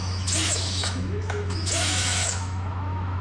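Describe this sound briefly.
Small electric screwdriver whirring in several short runs, each spinning up, holding briefly and winding down, as screws are driven into the drone's frame.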